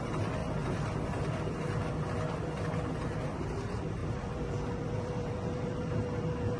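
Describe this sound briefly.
Fully automatic flexo printer-slotter-folder-gluer carton line running, a steady, dense machine noise of rollers and feed sections working.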